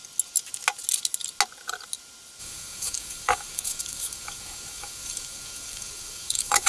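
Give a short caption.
Irregular metallic clinks, taps and light rattles from an old rusty fireman's axe being handled and turned over on a plywood bench.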